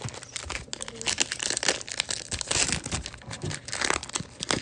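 A 2021 Topps Allen & Ginter trading-card pack wrapper being torn open and crinkled by hand: a dense run of irregular crackles and rips.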